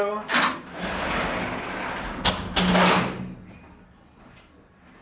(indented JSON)
{
  "title": "Funicular Cerro Cordillera - Funicular",
  "date": "2015-11-13 14:00:00",
  "description": "Insite a funicular in Valparaiso, on the \"Cerro Cordillera\"\nRecorded by a MS Setup Schoeps CCM41+CCM8\nIn a Cinela Leonard Windscreen\nSound Devices 302 Mixer and Zoom H1 Recorder\nSound Reference: 151113ZOOM0014",
  "latitude": "-33.04",
  "longitude": "-71.63",
  "altitude": "32",
  "timezone": "America/Santiago"
}